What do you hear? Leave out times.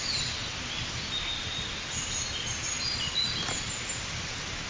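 Birds chirping and singing.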